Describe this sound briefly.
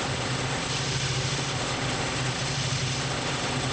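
Petrol pressure washer engine running steadily.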